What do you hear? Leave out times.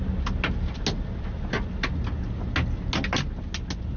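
Large hailstones striking a car's roof and windows, heard from inside the cabin.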